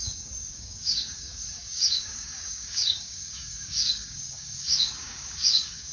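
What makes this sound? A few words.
bird and insects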